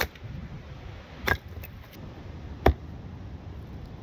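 Three sharp knocks, about a second and a half apart, with a couple of faint ticks after the second, over a steady hiss.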